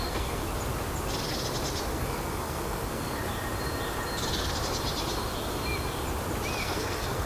Odenwald Buzzards, 2nd March 09
Lautertal, Germany